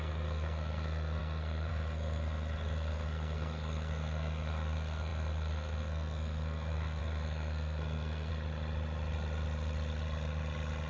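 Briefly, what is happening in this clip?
Antique tractor engine running at a steady low pitch under load as it pulls a weighted sled.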